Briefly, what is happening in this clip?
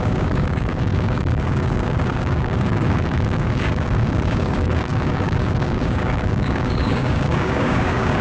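Wind rushing over the microphone and a motorcycle engine running while riding at road speed.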